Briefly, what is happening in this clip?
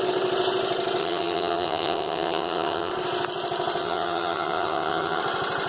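1967 Honda Z50M mini bike's small single-cylinder four-stroke engine idling steadily on its stand, a fast even putter.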